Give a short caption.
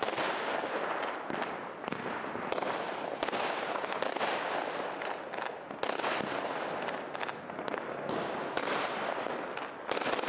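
Aerial fireworks display.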